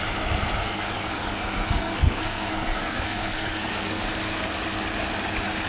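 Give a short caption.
Surface aerator in a trout lake running steadily: a motor hum with water churning and splashing.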